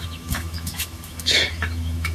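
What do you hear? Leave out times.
Miniature schnauzer puppies' claws and paws clicking and pattering on a concrete floor as they run, faint and scattered, over a steady low hum.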